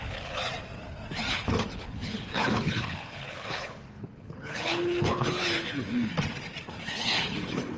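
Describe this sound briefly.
Radio-controlled monster truck's motor whining in repeated bursts as it is throttled, with tyres spinning on dirt and a few knocks as it tumbles and lands.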